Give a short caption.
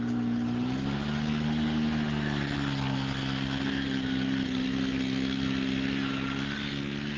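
Polaris RZR side-by-side's engine running as it is driven.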